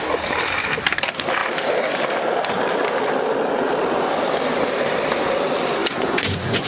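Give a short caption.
Skateboard wheels rolling over rough asphalt, a steady grinding rumble, broken several times by sharp wooden clacks of the board being popped and landing.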